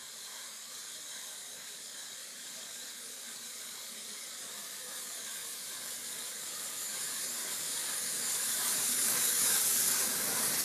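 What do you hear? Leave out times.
Steam locomotive LNER A1 Pacific 60163 Tornado coasting slowly into the station with a steady hiss of steam.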